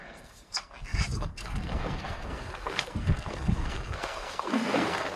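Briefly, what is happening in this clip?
Paddle strokes swishing and splashing water beside a stand-up paddleboard, in uneven surges.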